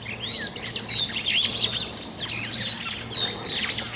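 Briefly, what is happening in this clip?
A dense chorus of many birds chirping and calling without pause: overlapping short high chirps and quick sweeping notes. A faint steady low hum runs underneath.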